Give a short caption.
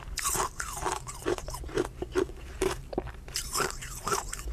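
Hard ice cubes bitten and crunched between the teeth, close-miked on a clip-on lapel microphone.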